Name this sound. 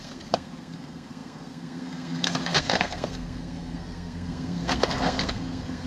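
pickup truck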